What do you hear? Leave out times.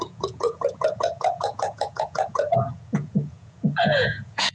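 Laughter.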